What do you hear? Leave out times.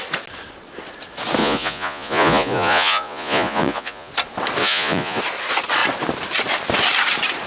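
Compact snow shovel digging and scraping through deep snow in irregular strokes, each a short crunch of the blade into the snow.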